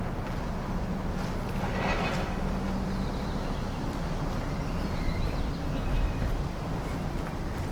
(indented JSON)
{
  "title": "Poznan, UAM campus, Center of advanced technologies - at the entrance",
  "date": "2018-06-05 18:16:00",
  "description": "Recorded at the entrance to the Center Of Advanced Technologies at the UAM campus. The place is not busy at all. Just a few people pass by and enter the building. Fright train passing in the background. Someone hitting something monotonously. Sounds like a big metalic arm of a clock. (sony d50)",
  "latitude": "52.47",
  "longitude": "16.92",
  "altitude": "97",
  "timezone": "Europe/Warsaw"
}